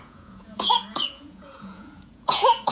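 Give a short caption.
Short coughs in three groups.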